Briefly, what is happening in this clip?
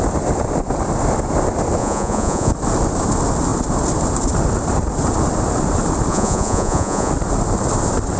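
Steady rushing wind and road noise from a motorcycle ride at speed, with no clear engine note standing out.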